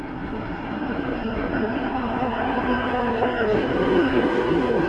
Sound effects > Vehicles
Tram00045768TramPassing
Audio of a tram passing nearby. Recording was taken during winter. Recorded at Tampere, Hervanta. The recording was done using the Rode VideoMic.
transportation, winter, tram, field-recording, vehicle, tramway, city